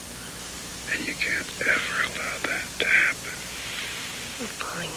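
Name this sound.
whispering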